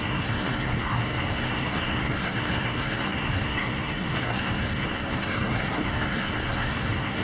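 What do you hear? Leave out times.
Steady morning nature ambience: an even, unbroken high-pitched drone over a wash of noise like flowing water, with a few faint bird chirps.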